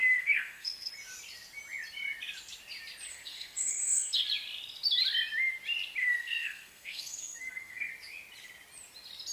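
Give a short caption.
Several wild birds singing and calling.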